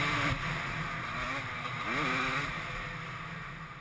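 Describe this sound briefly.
Honda 250 motocross bike engines running.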